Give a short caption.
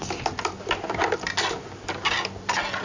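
Plastic toy carousel being turned by hand, giving a rapid, irregular plastic clicking and rattling from its hanging swing seats.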